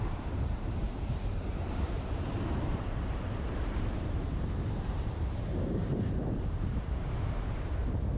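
Heavy ocean surf breaking and churning against rocky shoreline, with wind buffeting the microphone.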